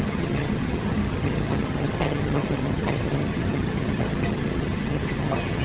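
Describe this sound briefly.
Passenger coaches rolling steadily past as a train departs, with wheels clicking over the rail joints and a continuous rumble.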